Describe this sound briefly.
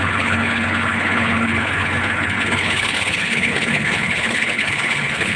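Tractor diesel engine running steadily as the tractor drives.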